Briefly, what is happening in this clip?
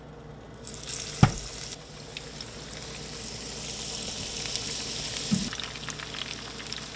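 Panko-and-Parmesan-breaded fish pieces frying in hot peanut oil in a pan, a steady crackling sizzle of many small pops.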